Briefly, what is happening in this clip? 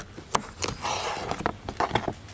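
Kitchen knife cutting raw carrots on a wooden cutting board: irregular sharp knocks of the blade going through the carrot into the board, with a few short scrapes.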